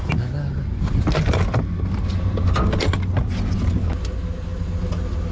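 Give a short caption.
Clicks and clanks of jumper-cable clamps being fastened over a vehicle engine idling.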